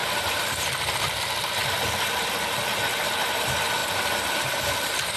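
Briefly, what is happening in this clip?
Drill press running as a twist drill bit cuts through a steel strip: a steady motor hum with a constant high whine from the bit in the metal.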